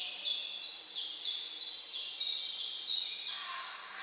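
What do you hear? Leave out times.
Birds singing: a dense, continuous chorus of quick, high chirping notes.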